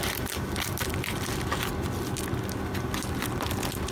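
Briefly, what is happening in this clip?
Scissors cutting along the edge of a plastic bubble mailer, the plastic crinkling as it is handled and pulled open, with scattered sharp clicks.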